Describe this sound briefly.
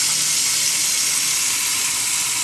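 Kitchen tap water running steadily onto whole tilapia in a stainless-steel bowl, splashing over the fish. A few light knocks break in here and there.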